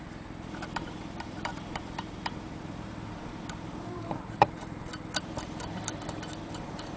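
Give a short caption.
Irregular light clicks and ticks from a Willcox & Gibbs hand-crank sewing machine's hand wheel and mechanism as it is worked by hand.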